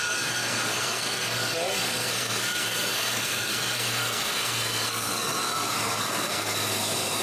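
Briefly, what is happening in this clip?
Urschel Comitrol 2100 food processor running on test: its electric impeller and feed motors give a steady hum with several high, even whining tones over it.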